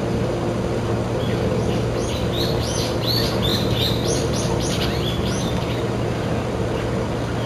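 A small bird singing a quick run of short, high, repeated notes, about three a second, starting about one and a half seconds in and stopping around six seconds in, over a steady low hum and outdoor background noise.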